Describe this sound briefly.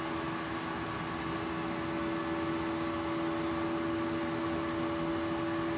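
Switched-on inverter welder (MultiPro TIG 200A-SA) humming steadily, its cooling fan running with two constant tones and an even whir, no arc struck.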